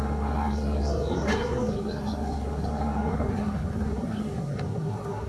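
A steady, low mechanical hum that slowly fades, with a few faint bird chirps about half a second in.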